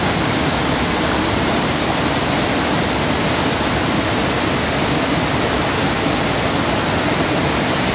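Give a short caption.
Steady rushing of a swollen, muddy stream pouring over rock ledges and small cascades, churning into white water.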